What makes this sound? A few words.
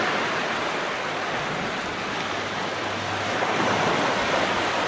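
sea waves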